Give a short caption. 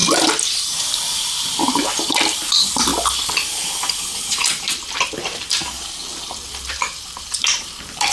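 Close-up sipping and slurping of fizzy canned drinks through licorice candy straws, with wet sucking noises and many small sharp mouth clicks.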